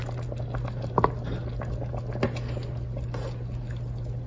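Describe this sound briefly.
Taco soup being ladled from a pot into a bowl.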